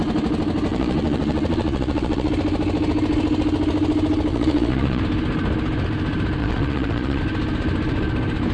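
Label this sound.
boat engine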